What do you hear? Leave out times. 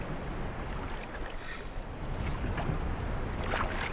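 Steady low hum of a small fishing boat with frequent knocks and clatter of handling on board.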